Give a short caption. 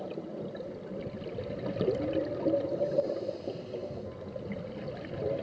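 Scuba diver breathing through a regulator, recorded underwater.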